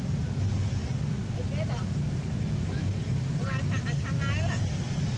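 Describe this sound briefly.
Steady low rumble throughout, with short high-pitched squeaking calls from the macaques several times.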